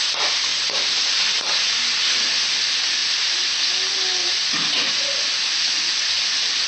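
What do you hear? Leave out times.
Chicken pieces frying in hot olive oil in a wok, a steady sizzling hiss.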